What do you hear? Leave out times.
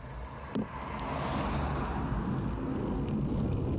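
Wind rushing over a bike-mounted camera's microphone, with road rumble from the bicycle rolling along.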